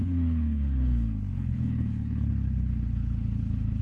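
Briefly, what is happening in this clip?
Mini Cooper S engine heard through a Garbino aftermarket exhaust with twin centre tailpipes, revved in quick blips over and over.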